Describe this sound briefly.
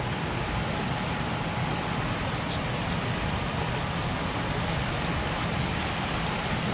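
Steady rush of turbulent water below a dam, a constant hiss with a low rumble underneath.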